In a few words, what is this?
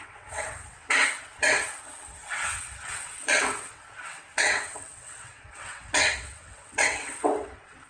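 spatula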